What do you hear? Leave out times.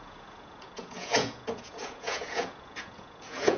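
A sheet of cardboard being handled against a steel column and traced round with a pencil to mark out a template: irregular scrapes and rustles, with short scratching strokes.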